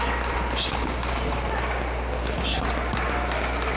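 Live ringside sound of a boxing bout: voices shouting from around the ring, scattered knocks and scuffs of footwork and gloves, and a couple of short sharp hisses, over a steady low hum.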